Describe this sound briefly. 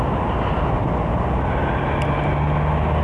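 Steady low rumble of vehicle engines by a railway line.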